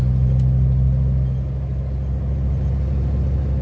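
Tow truck's diesel engine running while driving, heard from inside the cab as a steady low drone that eases slightly about one and a half seconds in.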